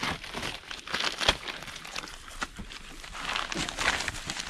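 Dry rubbish and leaves crinkling and crunching as they are gathered up by hand for kindling, with irregular small crackles and one sharper snap about one and a half seconds in.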